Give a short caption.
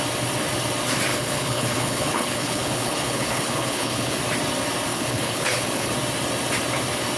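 Top-load washing machine filling: water pouring into the tub under the closed lid makes a steady rushing hiss.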